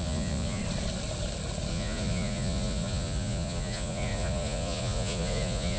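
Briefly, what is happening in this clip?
Steady high-pitched insect drone, with a few faint short chirps over it.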